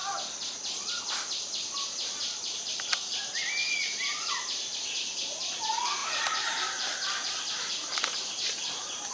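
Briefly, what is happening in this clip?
A steady, high-pitched insect chorus that pulses rapidly, with birds calling over it several times.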